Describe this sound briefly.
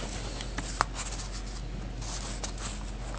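Thin pages of a Bible being turned by hand: faint paper rustles and a few soft flicks scattered through, over a low steady room hum.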